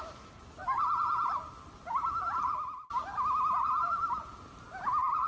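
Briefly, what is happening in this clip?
Common loon giving its tremolo call.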